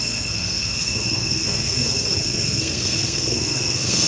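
Steady, high-pitched drone of jungle insects, several tones held without a break, over a low rumble. The insect sound swells louder near the end.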